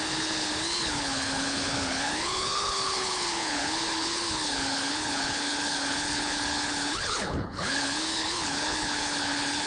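FPV quadcopter's brushless motors and propellers whining loudly, heard close through the onboard camera. The pitch wavers up and down with throttle. About seven seconds in it falls steeply, dips briefly in loudness, then climbs sharply back up.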